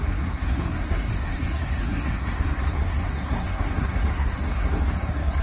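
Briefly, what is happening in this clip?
2008 Honda CBF1000 inline-four motorcycle engine started on the electric starter, catching at once and settling into a steady idle. A few faint knocks a little past the two-thirds mark.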